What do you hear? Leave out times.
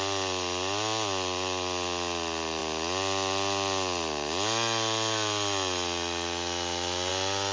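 Vintage Homelite XL-12 two-stroke chainsaw cutting through a white oak log, the engine pitch repeatedly dipping under load and recovering.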